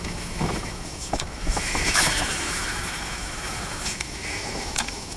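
Wind buffeting the microphone as a steady low rumble, with two sharp clicks, about one and a half seconds in and near five seconds in.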